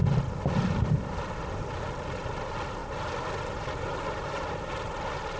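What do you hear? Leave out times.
Spinning firework grinder wheel burning with a steady hissing whine made of several held tones.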